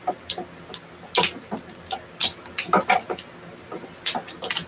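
Kumihimo bobbins (tama) knocking together as they are moved around a marudai braiding stand: a string of irregular sharp clicks and clacks.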